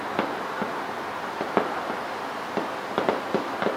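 Aerial fireworks bursting: a string of sharp, irregularly spaced bangs over a steady hiss, with a quick cluster of several about three seconds in.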